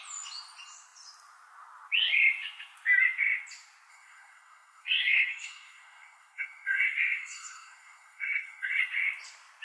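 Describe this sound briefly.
A songbird singing.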